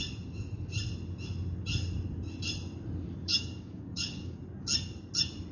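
A bird calling over and over in short, harsh high notes, about one every 0.7 seconds, the calls getting louder in the second half. A low steady rumble lies underneath.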